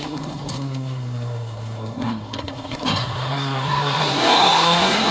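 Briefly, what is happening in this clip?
Rally car engine heard from inside the cabin at full attack, its revs climbing hard and falling away over and over through gear changes and lifts for corners.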